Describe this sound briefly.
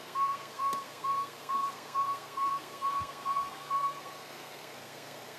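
Northern saw-whet owl giving its advertising call.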